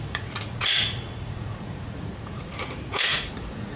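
Spring-loaded aluminium wheels on a rabbit hanger being pushed and released by hand, giving two short metallic scrapes, about a second in and near the end, with a few faint clicks between.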